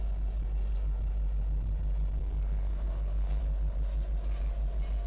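EMD SD70ACe diesel locomotive running as it rolls past in a freight train: a steady low rumble.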